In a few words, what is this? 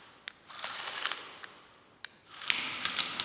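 gear motor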